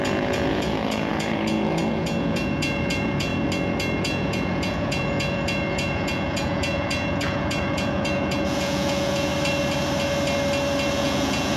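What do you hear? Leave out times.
CRRC Ziyang CDD6A1 diesel-electric freight locomotive approaching at low speed and running past, its diesel engine running steadily.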